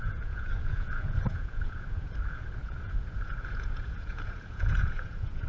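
Wind buffeting an outdoor action-camera microphone as uneven low rumble, with a faint steady high whine over it and a single sharp click about one and a half seconds in.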